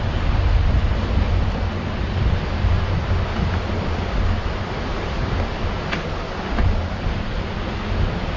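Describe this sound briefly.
Wind buffeting the microphone while riding a bicycle along a trail: a low, uneven rumble with a few sharp clicks.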